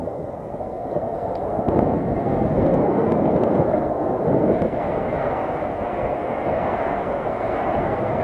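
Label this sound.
wind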